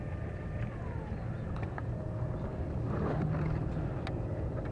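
A small boat motor running steadily with a low hum, and a sharp click just after four seconds in.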